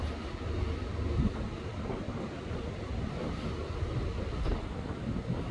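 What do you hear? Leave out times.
Wind buffeting the microphone over a steady low rumble of a ship under way, with a few brief gusty thumps.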